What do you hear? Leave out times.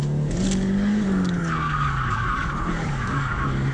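Nissan S13's turbocharged SR20DET engine revving up and down as the car is drifted, heard from inside the cabin. Tyre squeal comes in several times over the engine.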